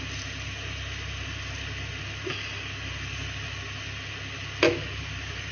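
A stainless steel plate knocks once against a stone kitchen counter about four and a half seconds in, a sharp clink that rings briefly, with a fainter click a couple of seconds earlier. A steady low background hum runs underneath.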